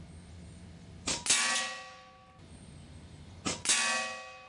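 Two shots from an AGT Uragan 2 .25-calibre PCP air rifle, about two and a half seconds apart. Each sharp report is followed a fraction of a second later by a metallic clang of the pellet hitting the metal target stand, which rings for about a second.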